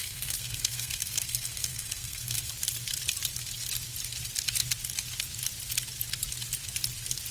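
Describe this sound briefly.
Wood fire crackling steadily, with many small pops and snaps over a low, even rumble.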